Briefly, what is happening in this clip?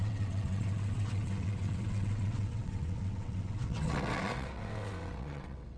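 Car engine running loud and steady.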